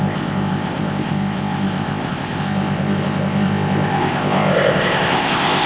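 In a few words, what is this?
train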